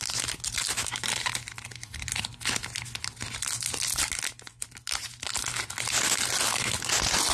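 Foil wrapper of a Pokémon card prize pack crinkling and crackling as it is cut with scissors and pulled open by hand, in irregular bursts that grow denser and louder in the last two seconds.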